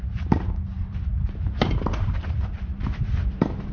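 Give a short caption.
Tennis ball being bounced and struck with a racket.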